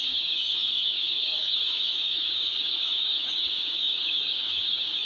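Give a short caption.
Thousands of day-old chicks peeping together in their delivery crates, a dense, steady, high-pitched chorus.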